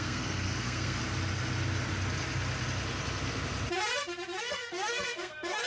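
Bus engine running with road noise as the coach drives. About three and a half seconds in it cuts off abruptly, and a loud warbling tune takes over, rising and falling about twice a second over a regular tick.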